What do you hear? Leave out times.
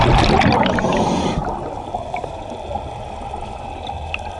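Scuba diver's regulator breathing underwater.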